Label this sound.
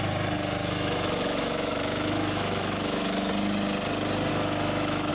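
lawn mower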